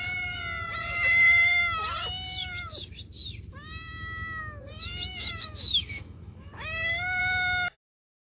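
Several hungry tabby kittens and young cats meowing for food, their calls overlapping one after another. The meowing stops abruptly about a second before the end.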